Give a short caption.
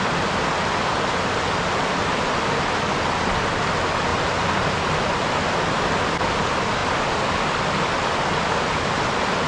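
Shallow rocky creek running steadily over stones.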